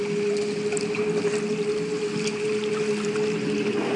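Small electric boat underway: water washing along the hull with faint scattered ticks and splashes, over a steady hum.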